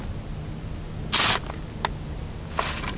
Rake Shoveling
A plastic rake being used as a shovel for coarse sand.
garden, tool, shovel, scoop, rake